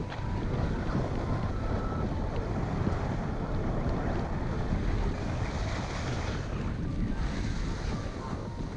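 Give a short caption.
Wind rushing over an action camera's microphone during a fast downhill run, mixed with the hiss and scrape of edges carving across packed, groomed snow.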